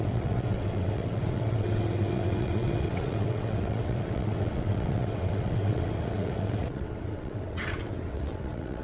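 A steady low mechanical hum, with a short scrape about seven and a half seconds in.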